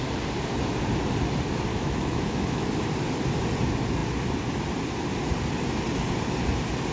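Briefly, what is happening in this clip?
Pacific Ocean surf breaking and washing up the beach, a steady rush of wave noise.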